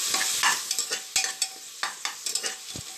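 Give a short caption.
Sliced onions and ginger-garlic paste sizzling in oil and ghee in a metal pressure cooker, a spoon stirring and scraping across the bottom of the pot in repeated strokes, with two sharp knocks of the spoon against the pot.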